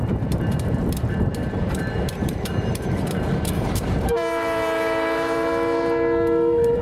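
DMIR SD-9 diesel locomotive passing close by, its engine rumbling and wheels clicking over the rail joints. About four seconds in, its multi-chime horn, which the uploader believes to be a P3, sounds one long steady blast of about two and a half seconds.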